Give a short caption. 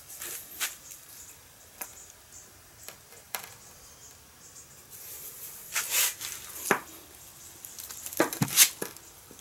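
Scattered small metal clicks and knocks as a steel split lock washer is handled on a concrete floor and set in the jaws of a bolt cutter.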